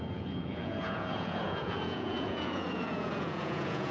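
An F-35A jet and a P-51 Mustang flying a close formation pass overhead: a loud, steady aircraft engine noise with a high whine that slowly falls in pitch as they go by.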